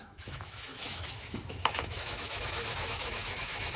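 Wet sanding by hand with 1200-grit sandpaper on a block, rubbed in quick, even back-and-forth strokes over the glossy clear-coated red paint of a model boat hull to cut back orange peel. The strokes are faint and become steadier and a little louder halfway through, with a single light click just before.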